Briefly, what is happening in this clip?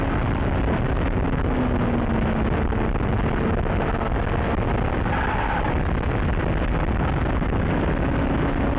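Onboard sound of a Legend race car at racing speed: loud, steady wind and road noise on the camera microphone, with the engine note faint beneath it, slowly rising and falling as the revs change through the corners and straights.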